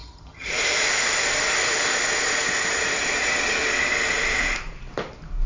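A long drag on a mechanical mod with a rebuildable dripping atomizer (0.22-ohm dual-coil nichrome build): a steady airy hiss, with a faint whistle in it, of air pulled through the atomizer for about four seconds. A short click follows near the end, then the low breathy rush of the cloud being exhaled.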